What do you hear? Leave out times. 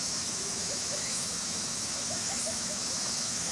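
Steady high-pitched hiss of cicadas under faint, indistinct voices, with a few brief squeals.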